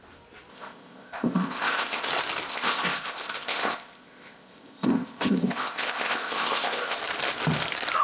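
Packaging crinkling and rustling as it is handled, in two spells about a second apart, with a few soft knocks.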